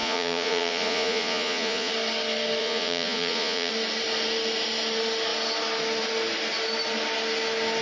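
A 3-axis CNC router's spindle running steadily as the bit carves wood: a constant whine over an even rushing noise from the cut.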